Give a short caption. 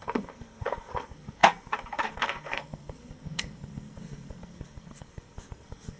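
Drawing markers being put down and picked up.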